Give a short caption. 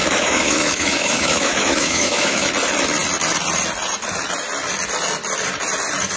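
KitchenAid electric hand mixer running steadily, its beaters working softened cream cheese and butter for icing in a glass bowl.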